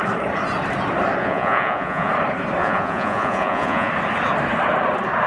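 Loud, steady jet noise from a Dassault Rafale fighter's twin engines as it climbs steeply overhead.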